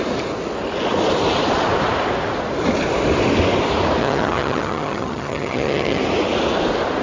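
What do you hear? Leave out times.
Small sea waves breaking and washing up a pebble shore.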